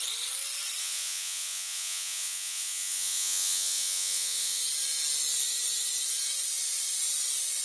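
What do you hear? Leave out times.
Angle grinder running and grinding steel held in a bench vise: a steady motor whine under a loud grinding hiss.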